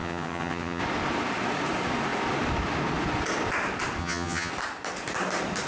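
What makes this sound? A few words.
handling noise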